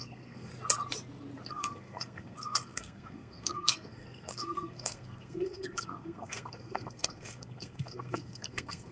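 Close-up wet chewing and lip-smacking of a mouthful of rice and fish curry eaten by hand, with many short, sharp mouth clicks. A faint, even ticking runs under it in the first half.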